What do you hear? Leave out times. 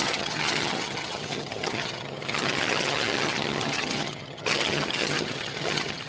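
Plastic sheeting, trash bags and cardboard crinkling and rustling as gloved hands dig through a dumpster.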